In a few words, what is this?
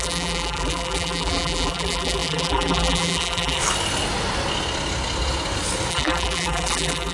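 pouring liquid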